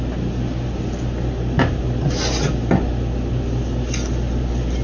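Cookware being handled as a pan of cooked peppers is tipped into a glass mixing bowl of meatloaf mix: two sharp knocks about a second apart with a brief scraping between them, and a lighter tick later, over a steady low hum.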